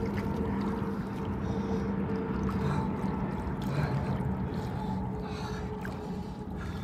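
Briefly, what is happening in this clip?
Shallow river water sloshing and trickling around a lake sturgeon held by the tail in the shallows while it is revived for release.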